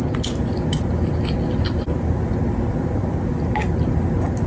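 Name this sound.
chewing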